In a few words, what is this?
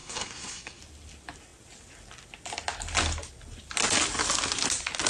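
plastic packaging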